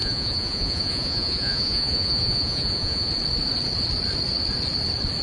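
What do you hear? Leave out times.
A night chorus of crickets: a steady, high-pitched trill that never breaks, with faint, lower chirps dotted irregularly through it.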